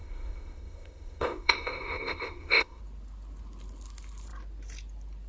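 A table knife cutting down through a layered bread sandwich and hitting the ceramic plate beneath. There are two sharp clinks about a second apart, roughly one and a half and two and a half seconds in.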